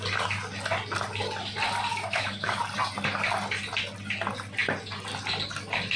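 Raw chicken pieces squelching and slapping wetly as a hand mixes them with a spice marinade in a stainless steel bowl, with irregular clicks of meat and fingers against the bowl, one sharper near the end.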